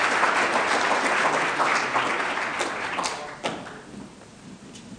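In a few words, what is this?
applause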